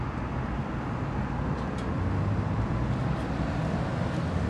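Steady road traffic noise: a low vehicle rumble with a hiss of tyres, holding level throughout.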